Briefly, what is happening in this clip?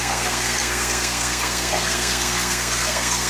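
Steady rush and trickle of water from a running aquarium filter, over a steady low hum.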